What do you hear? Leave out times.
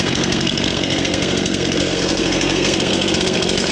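Two-stroke chainsaw bucking a log into firewood.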